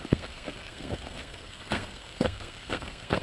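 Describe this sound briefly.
Butter and vegetables sizzling in a pan set over a wood campfire, with scattered sharp pops and crackles.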